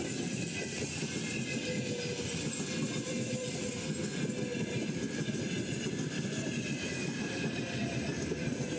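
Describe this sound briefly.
A train rolling past on the track, its wheels clattering steadily over the rail joints with a continuous loud rumble.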